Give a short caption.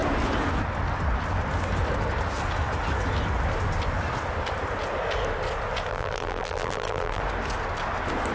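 Footsteps on a rubber running track, a run of light irregular clicks, over a steady low outdoor rumble.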